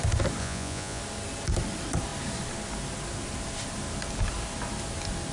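A handful of scattered clicks and taps from handling the computer at the end of a screen recording, the sharpest about a second in, over a steady low hum.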